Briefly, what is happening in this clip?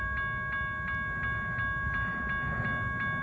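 Railroad crossing warning bell ringing on and on in quick, even strokes while the crossing is activated for an approaching train. Gusts of low wind rumble on the microphone come and go.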